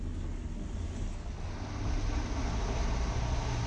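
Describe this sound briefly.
Off-road 4x4's engine running under load on a muddy track, heard from inside the cabin.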